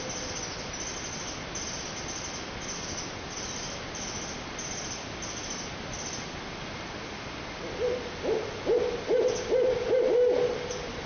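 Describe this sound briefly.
Barred owl hooting in two short bouts of several hoots each.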